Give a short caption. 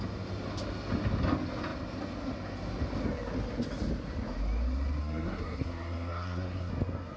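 Heavy diesel earthmoving machinery working: a steady low engine rumble with frequent metallic clanks and knocks.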